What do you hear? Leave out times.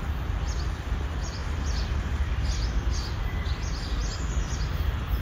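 Small birds chirping on and off over a low, steady rumble.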